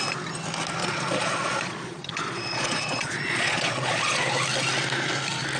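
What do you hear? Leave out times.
Team Associated RC18MT 1/18-scale electric monster truck with a brushed motor and Traxxas XL-5 speed control crawling over rocks and gravel. The motor whines in short bursts while the tyres scrape and crunch on stones.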